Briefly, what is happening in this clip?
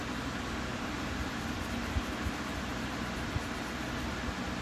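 Faber-Castell colour pencil shading on sketchbook paper, a faint scratching with a few small ticks, over a steady low background hum.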